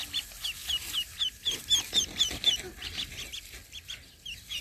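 A group of ducklings peeping together: many short, high chirps, several a second and overlapping, busiest about one and a half to two and a half seconds in.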